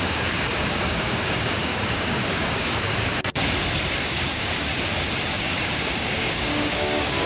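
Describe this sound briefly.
Rushing whitewater of a swollen, muddy river and waterfall in flood.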